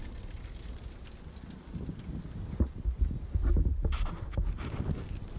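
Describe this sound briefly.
Wind buffeting the microphone in an uneven low rumble, with scattered knocks and rustles from the wrapped ribs being handled.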